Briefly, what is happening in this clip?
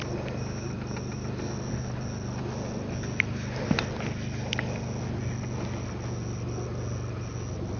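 A UTV spray rig's engine running steadily a long way off across open pasture, heard as a low, even hum.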